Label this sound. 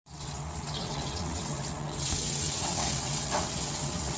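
rushing noise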